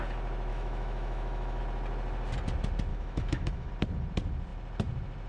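A machine's engine idling steadily, joined about two and a half seconds in by a run of irregular knocks and thuds.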